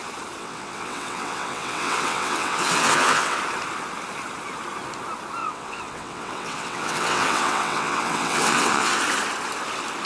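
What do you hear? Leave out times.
Ocean surf: waves washing in and drawing back.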